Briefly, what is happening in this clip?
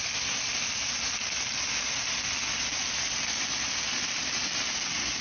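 Onions and a chuck roast sizzling steadily on a Blackstone flat-top griddle.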